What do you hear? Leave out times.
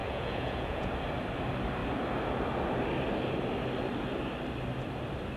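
Boeing 767-300ER jet takeoff on General Electric CF6 turbofans. First a steady jet roar that slowly fades as the airliner climbs away.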